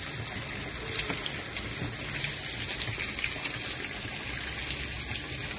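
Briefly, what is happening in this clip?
Flour-coated carp pieces frying in a pan of oil.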